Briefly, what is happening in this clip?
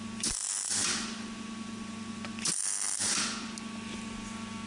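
MIG welder arc welding a Lambda Boss oxygen-sensor bung onto an exhaust adapter pipe in short bursts.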